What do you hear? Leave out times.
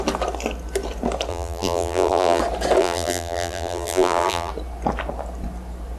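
Close-miked chewing of soft cream-filled sponge roll cake: wet, irregular mouth sounds and lip smacks.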